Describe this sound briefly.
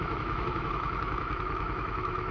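Suzuki SV650 V-twin motorcycle riding along with heavy wind rush on a handlebar-mounted camera.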